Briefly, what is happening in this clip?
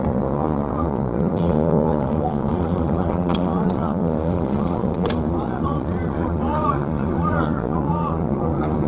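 Indistinct, distant voices of players calling to each other across an open sports field, over a steady low hum.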